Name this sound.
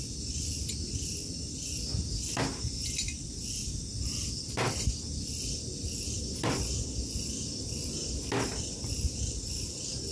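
throwing knife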